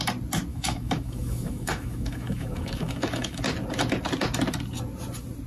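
Irregular small clicks and taps of laptop bottom-cover screws and a screwdriver being handled, with screws set down on a magnetic parts pad. The clicks come in two clusters: a few in the first second and a quicker run from about three to five seconds in.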